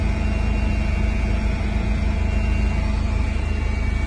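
Steady engine noise inside the cabin of a small aircraft in flight, heavy and low with a few faint steady tones on top.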